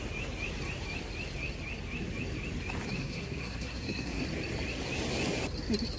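Insect chirping steadily, about four to five chirps a second, stopping near the end, over a steady low rumble.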